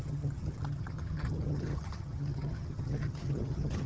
Al-Qahira, Ägypten - wind & stones
recorded during a soundArtWorkShop held by ludger hennig + rober rehnig @ GUC activityWeek 2012 with:
nissmah roshdy, amira el badry, amina shafik, sarah fouda, yomna farid, farah.saleh, alshiemaa rafik, yasmina reda, nermin mohab, nour abd elhameed
recording was made with:
2 x neumann km 184 (AB), sounddevice 722